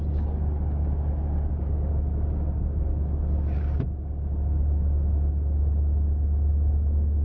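Inside the cabin of a Toyota Land Cruiser HDJ81V on the move: the 1HD-T 4.2-litre straight-six turbo-diesel and the tyres on the road make a steady low drone. About three and a half seconds in comes a short hiss ending in a sharp click, and the level dips for a moment before the drone comes back.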